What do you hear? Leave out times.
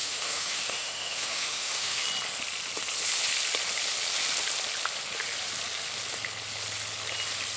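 Whole climbing perch (koi) frying in hot mustard oil in a metal kadai: a steady sizzle with small pops, and light scrapes of a spatula as the fish are turned.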